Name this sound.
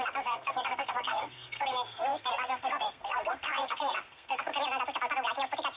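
voice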